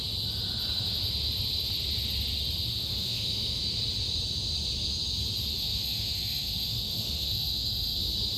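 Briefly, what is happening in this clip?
A steady high-pitched hiss of an insect chorus, unbroken throughout, with a low rumble underneath.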